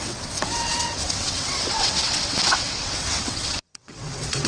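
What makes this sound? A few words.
macaque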